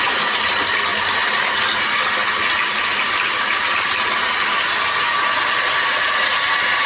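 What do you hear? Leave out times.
Steady hiss of water running into a bathtub, with a faint steady whistle over it.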